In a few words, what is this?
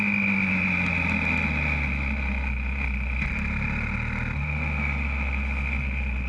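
motorcycle engine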